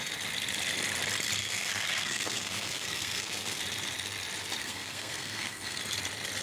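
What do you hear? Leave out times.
Battery-powered Thomas toy train running along plastic track, its small motor and wheels making a steady rattling whir.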